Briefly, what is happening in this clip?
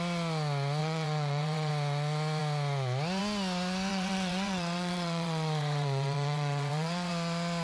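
Two-stroke chainsaw running hard and cutting into oak wood, its engine pitch dipping and recovering again and again as the chain bites and clears.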